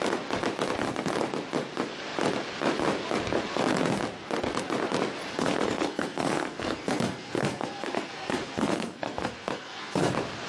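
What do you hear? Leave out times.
Fireworks display.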